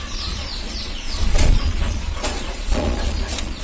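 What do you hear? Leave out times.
Racing pigeons cooing.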